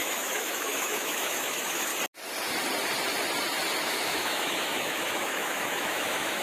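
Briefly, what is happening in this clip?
Steady rush of water running over a shallow, stony stream bed.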